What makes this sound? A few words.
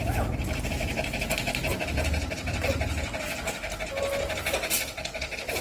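dog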